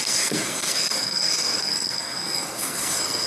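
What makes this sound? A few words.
insect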